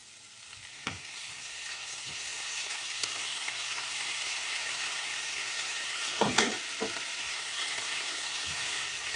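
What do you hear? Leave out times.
Potatoes and onion frying in a non-stick pan.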